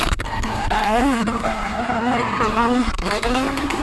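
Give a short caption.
Drift cars' engines revving hard, the revs rising and falling again and again, over a continuous squeal and rush of spinning, sliding tyres.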